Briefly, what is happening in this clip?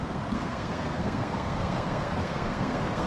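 Rushing water of a mountain river, a steady rush that grows gradually louder as the microphone nears it.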